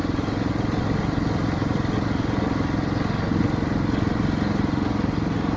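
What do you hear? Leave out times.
Engine of a motorcycle-type all-terrain vehicle (Kirov SR-21 motovezdekhod) running steadily under way.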